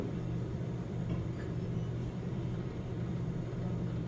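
Steady low hum with an even wash of noise: the machine and room noise around a video slot machine while its free spins play out.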